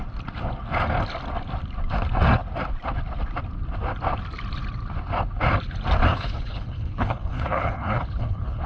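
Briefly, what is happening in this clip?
Seawater sloshing and splashing close to the microphone, in uneven bursts, with a steady low rumble of wind on the microphone underneath.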